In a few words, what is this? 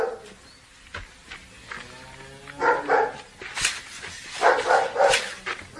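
animal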